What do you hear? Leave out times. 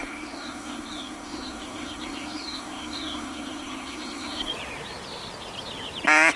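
A hen mallard quacking loudly in repeated series.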